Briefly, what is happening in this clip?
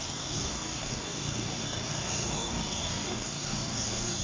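Cordless 20V power shear cutting strips into a steel roof panel.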